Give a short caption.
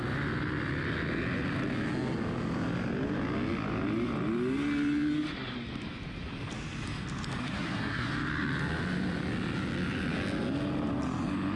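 Off-road motorcycle engine being ridden hard.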